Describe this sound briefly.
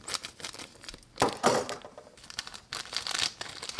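A thin clear plastic parts bag crinkling and crackling in the hand as a small clear kit part is taken out of it. The crinkling is irregular.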